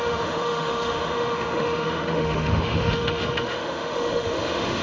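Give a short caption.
Tractor engine running under load.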